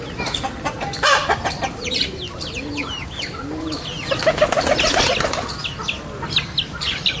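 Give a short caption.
Birds calling: scattered short chirps and clucking calls, some in quick runs.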